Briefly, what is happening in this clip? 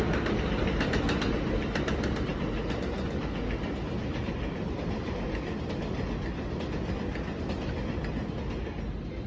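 R188 subway train pulling into an elevated station.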